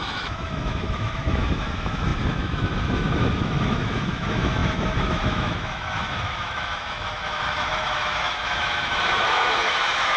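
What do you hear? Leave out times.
JJRC H26 quadcopter's motors and propellers whining, the pitch of their several tones sliding up and down together as the throttle is worked.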